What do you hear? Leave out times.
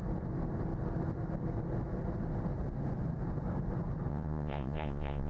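2014 Mercedes-Benz A 200's turbocharged 1.6-litre four-cylinder petrol engine at full throttle from a standstill, heard from inside the cabin. The engine note rises through the gears of its six-speed manual, with a brief drop at each upshift.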